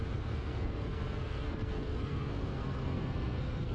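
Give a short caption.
Yamaha XSR900's inline three-cylinder engine running through its stock exhaust, with a mild 'sewing machine' sound. Its pitch rises and falls again and again as the throttle opens and closes, under a constant rush of riding wind on the microphone.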